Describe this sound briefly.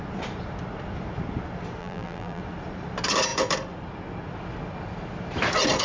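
The plastic flap of an udon vending machine's take-out slot being pushed open and the bowl of udon handled and lifted out: a few sharp clicks.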